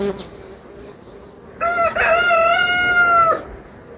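A rooster crows once: a single held call of about a second and a half, starting a couple of seconds in and ending abruptly. Beneath it is the faint hum of honeybees flying over an open hive.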